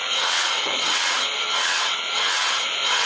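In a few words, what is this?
machine hiss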